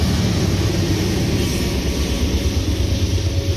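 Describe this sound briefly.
Loaded grain train passing close by.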